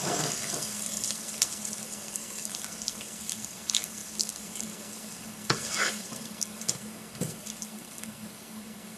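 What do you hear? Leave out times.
A serving spoon scrapes and knocks as thick meat curry is dished out into a glass bowl, in a scatter of separate clinks and scrapes. Under them runs a faint sizzle and a steady low hum.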